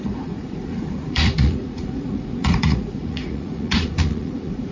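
Computer keyboard keys pressed one at a time while digits are entered into the BIOS clock: four separate keystrokes about a second and a quarter apart, each a quick double click.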